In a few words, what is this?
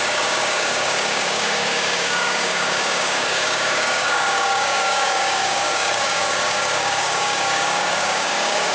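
tractor engine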